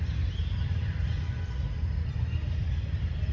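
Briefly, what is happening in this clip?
Outdoor ambience.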